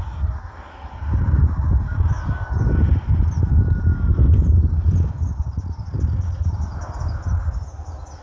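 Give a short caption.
Garbled, distorted ghost-hunting session audio.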